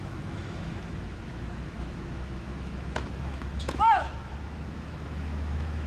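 Steady low traffic rumble around an outdoor tennis court, with two sharp knocks of a tennis ball about three seconds in. Just after them comes a short high call that rises and falls, the loudest sound.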